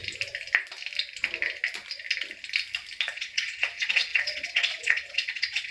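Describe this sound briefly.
Hot oil sizzling in a stainless steel kadai, with mustard seeds crackling and popping in it: a steady hiss dotted with many sharp pops.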